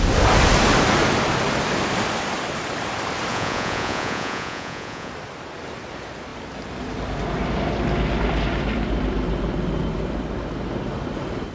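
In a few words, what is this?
wave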